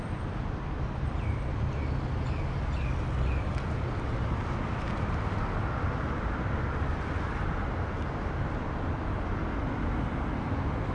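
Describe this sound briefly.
Steady road traffic noise: a continuous low rumble of cars passing on the road.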